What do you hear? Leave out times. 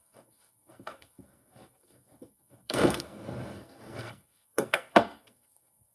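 The metal Mercedes W202 mono-wiper linkage and tools are handled on a wooden workbench. Light clicks and rattles come first.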